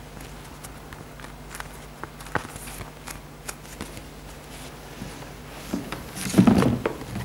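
Hands handling a leather sneaker insole and the sneakers: scattered light clicks and rustles, with a louder bump and rustle about six and a half seconds in as the shoes are handled.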